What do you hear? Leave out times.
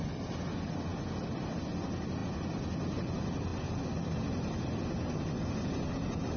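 Kartar 4000 combine harvester running steadily as it cuts paddy.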